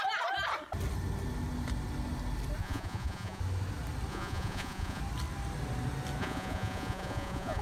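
A second of lively talk cuts off abruptly about a second in. Outdoor background noise follows: a steady low rumble with faint voices now and then.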